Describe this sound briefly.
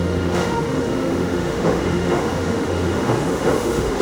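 Nankai 7100 series electric train pulling out of the station. The motor whine rises slowly in pitch as it picks up speed, and the wheels click repeatedly over the rail joints as the cars pass.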